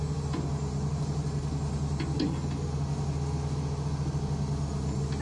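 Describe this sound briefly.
Caterpillar 336D2 excavator's diesel engine running steadily as the boom and bucket are worked, with a faint high whine that wavers in pitch and occasional short knocks.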